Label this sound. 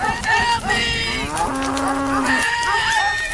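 cow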